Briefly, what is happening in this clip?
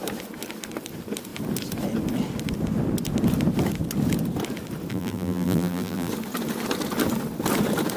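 Steel hardtail mountain bike descending a rocky gravel track: tyres crunching over stones, with constant clicks and rattles from the bike and a rushing wind noise on the microphone.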